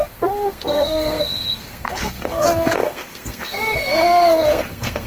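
German Shepherds whining: a string of short calls that rise and fall in pitch, with a longer drawn-out whine about three and a half seconds in.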